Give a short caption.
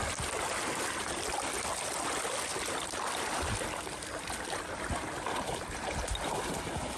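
A dog splashing and wading through shallow, muddy marsh water on a retrieve.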